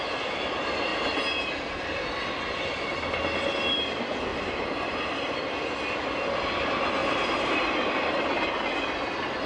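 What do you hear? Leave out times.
Intermodal freight train of double-stack container cars rolling past at speed: a steady, loud rumble of wheels on rail, with short high wheel-squeal tones coming and going.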